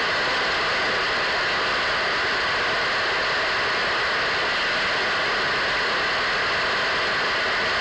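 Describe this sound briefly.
Radio static: the steady hiss of an untuned radio.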